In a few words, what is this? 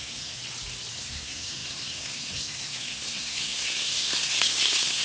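frying food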